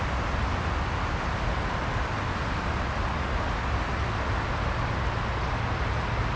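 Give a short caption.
Steady rushing of fast floodwater in a rain-swollen concrete river channel, with a low rumble beneath it.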